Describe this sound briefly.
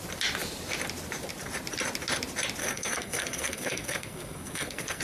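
Cast aluminium thermostat housing being fitted by hand over the mounting studs onto the thermostat and gasket, metal clinking on metal.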